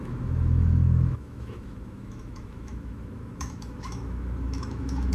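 A low rumble about half a second in, then a scatter of light, irregular clicks and knocks from a wooden pulley being fitted onto a steel shaft through a wooden board.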